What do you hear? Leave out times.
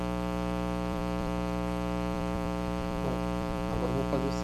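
Steady electrical hum, a constant buzz with many evenly spaced overtones that does not change.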